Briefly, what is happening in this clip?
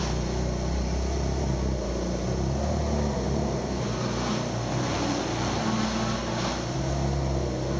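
Ferrari 458 Italia's 4.5-litre V8 starting up.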